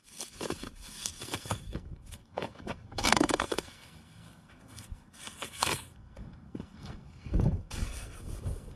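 A steel trowel scraping and working wet mortar on the top of a stone wall in short, uneven strokes, with one longer, louder scrape about three seconds in. Near the end come footsteps on rubble and the camera being handled.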